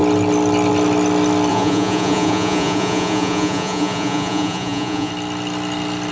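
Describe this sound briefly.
Nespresso capsule machine's pump buzzing steadily while brewing an espresso shot.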